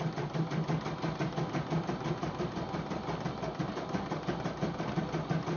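CNY computerized embroidery machine stitching out a test design at a rapid, even stitch rhythm: the needle bar and hoop carriage of a machine just repaired with a replaced motor and bobbin case.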